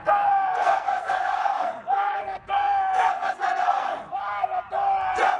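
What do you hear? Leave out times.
A rugby team shouting a pre-match war cry in unison.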